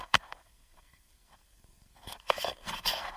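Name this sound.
camera handling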